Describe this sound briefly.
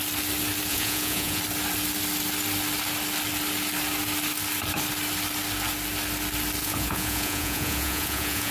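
Shrimp and scrambled egg sizzling in hot oil in a pan while being stirred with a spatula, with a few sharp knocks of the spatula against the pan over a steady low hum.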